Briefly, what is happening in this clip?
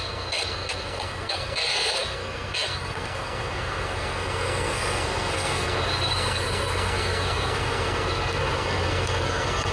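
An approaching train's locomotive rumbling steadily, with a faint thin high squeal now and then.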